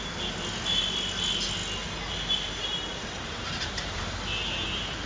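Steady traffic rumble from a busy street, with faint high tones coming and going over it.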